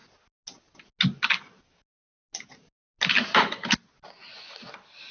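Computer mouse and keyboard clicks: a few single clicks, then a quick run of clicks about three seconds in.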